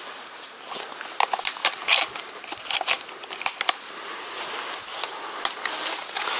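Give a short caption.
Shotgun being loaded by hand.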